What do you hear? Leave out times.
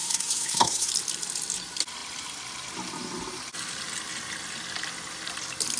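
Kitchen tap running into a glass bowl held under it in a stainless steel sink, filling it with water.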